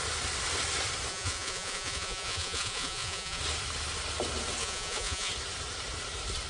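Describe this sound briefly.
Pork belly sizzling in a hot pan: a steady frying hiss with a few scattered pops, over a low steady hum.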